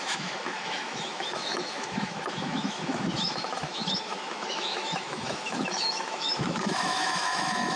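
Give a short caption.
Scattered bird chirps in dry bush, with now and then a sharp click.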